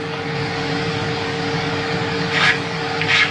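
A knife cutting through raw potatoes on a cutting board: a few short scraping cuts at the start and again near the end. Under them runs the steady hum of the airfryer fan as the airfryer preheats.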